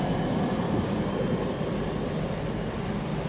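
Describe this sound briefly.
Low-floor electric trams running on street rails, a Siemens Combino among them: a low rumble of wheels on the track under steady high-pitched whines from the drive.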